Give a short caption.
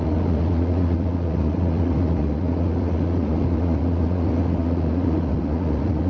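Steady rushing roar of a jet airliner cabin in flight, with a constant low hum underneath.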